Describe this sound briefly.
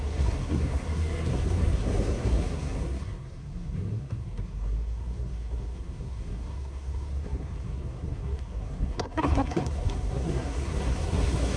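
Off-road Jeep driving slowly through a shallow rocky creek, with the engine note changing and water swishing and splashing around the tyres.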